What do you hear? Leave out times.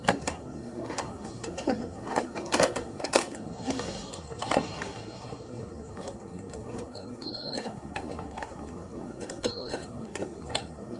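Clamp multimeter on continuity test giving short high beeps on and off, among sharp plastic clicks as motor contactors are pushed in by hand and probes touched to their terminals. Each beep marks a closed circuit through a contactor's contacts.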